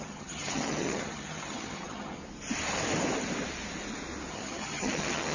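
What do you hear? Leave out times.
Small waves breaking and washing over a pebble beach.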